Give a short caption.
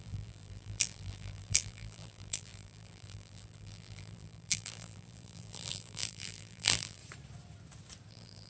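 Hand pruning shears snipping the small branches of a young yellow apricot (mai vàng) tree: about a dozen sharp snips at irregular intervals, with brief rustling of leaves around some of them.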